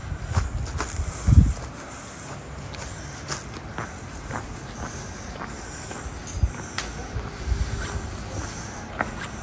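Footsteps walking on a concrete sidewalk, with scattered light clicks and a few short low thumps, the loudest about a second in.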